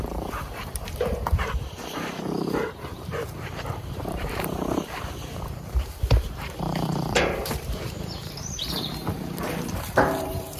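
Domestic tabby cat purring close by on a person's shoulder, with scattered small knocks and rustles. About ten seconds in there is a short pitched animal call.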